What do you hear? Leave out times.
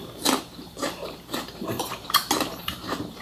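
Biting into and chewing raw cucumber: a run of faint, irregular crunches and small clicks.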